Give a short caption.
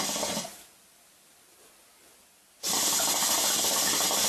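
Hookah water bubbling in the base as the smoker draws through the hose: two long pulls.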